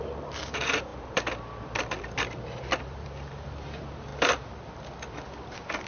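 Skateboards being handled and picked up: a string of irregular clicks and knocks as the decks, trucks and wheels clack together, the loudest about four seconds in. A low steady hum runs underneath.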